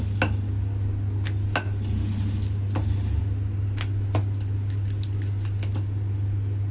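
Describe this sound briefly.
Wooden rolling pin rolling out paratha dough on a stone rolling board, with scattered light knocks and clicks as it moves, over a steady low hum.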